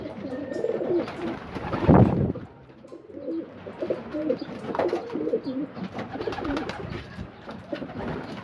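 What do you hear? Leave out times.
Racing pigeons cooing in a loft, many overlapping short calls.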